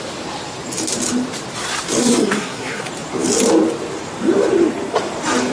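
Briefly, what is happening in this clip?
A dove cooing in the forest.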